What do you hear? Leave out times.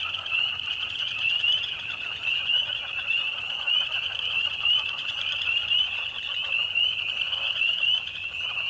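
A dense, continuous chorus of many small frogs calling at once, high-pitched and unbroken, the spring breeding chorus.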